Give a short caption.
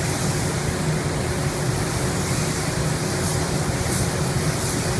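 Air-powered paint spray gun hissing steadily as colour is applied.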